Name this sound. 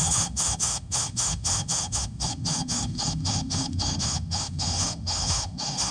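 bird chick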